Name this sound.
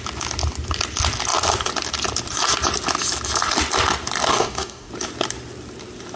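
card pack wrapper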